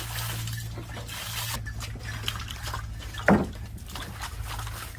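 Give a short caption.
Water sloshing and splashing in a metal basin as fish are rubbed and washed by hand.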